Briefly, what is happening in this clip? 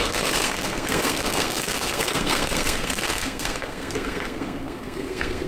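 Clear plastic bag of fresh basil leaves crinkling as it is opened and the leaves are pulled out by hand and pushed into a blender cup.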